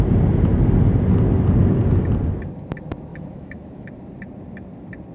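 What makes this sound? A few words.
ambient noise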